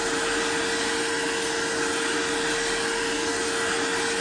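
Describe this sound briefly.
Steady whir of a small electric blower motor with a constant hum.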